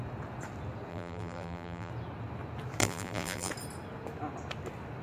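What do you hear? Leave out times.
Outdoor city background.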